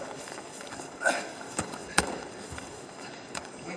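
Wrestlers moving against each other on a mat: scattered short knocks and scuffs of bodies and feet, with one sharp click a little after two seconds.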